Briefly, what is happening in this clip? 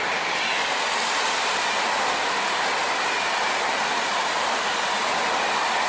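An EP09 electric locomotive hauling a long rake of Russian Railways (RZD) passenger coaches passes through the station. The sound builds as it approaches, with steady whining tones over the rumble.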